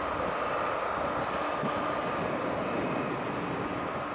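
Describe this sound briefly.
Gulfstream V business jet's twin Rolls-Royce BR710 turbofans running as it rolls along the runway.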